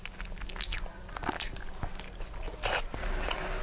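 Close-miked chewing of a mouthful of soft food, with irregular wet mouth clicks and small crackles.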